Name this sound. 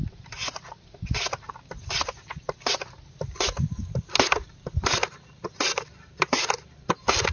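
mandoline slicer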